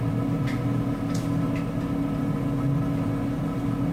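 Low steady hum of room noise with a few soft ticks during the first two seconds.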